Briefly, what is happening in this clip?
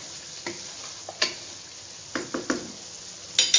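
Spoon stirring the creamy chicken karahi gravy in a pan as it sizzles steadily, with scrapes and knocks of the spoon against the pan.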